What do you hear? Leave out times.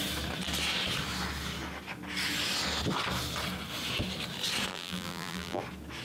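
Pages of a hardcover book being turned and smoothed by hand.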